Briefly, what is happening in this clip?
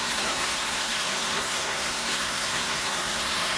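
Steady, even sizzling of vegetables frying in a pot on the hob.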